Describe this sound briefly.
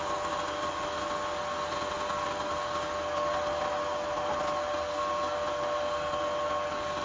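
Wood lathe motor running steadily with a hum and whine while a wet micro-mesh sanding pad is rubbed along the spinning pen blank.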